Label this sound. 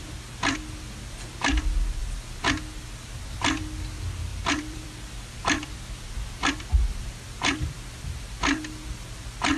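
clock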